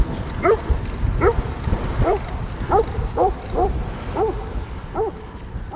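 A dog barking repeatedly, about nine barks at a steady pace, growing fainter toward the end, over low wind and road rumble.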